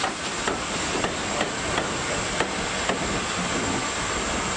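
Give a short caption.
A BR Standard Class 4 steam locomotive working a train with loud hissing steam.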